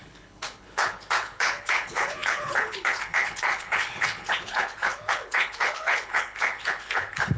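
Sparse applause from a few people, a small handful of pairs of hands clapping at about four claps a second, starting about half a second in after near silence.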